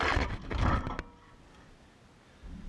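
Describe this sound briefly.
Irregular knocks, scrapes and thumps of the camera being handled and shifted about against a pickup truck's metal bed.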